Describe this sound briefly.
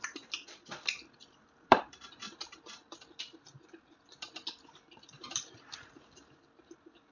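Close-up eating sounds: crunching and chewing of crispy fried pork belly (lechon kawali) eaten by hand, as a run of crackly clicks with a few sharper, louder cracks.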